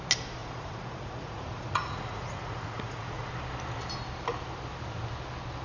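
Sharp metal clinks from handling steel hoist rigging and a hand tool on the pump bowl assembly. There is one loud ringing clink near the start, a weaker one about two seconds in, and a faint one near the end, all over a steady low hum.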